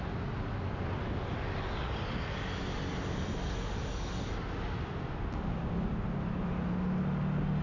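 Steady road traffic noise with a hiss of wind and tyres. A high hiss cuts off about four and a half seconds in, and a vehicle engine's low hum comes in about a second later.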